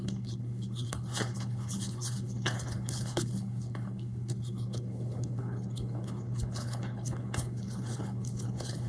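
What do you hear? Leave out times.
Carving knife paring thin shavings off the edges of a small wooden block: a series of short, faint scraping cuts at irregular intervals, over a steady low hum.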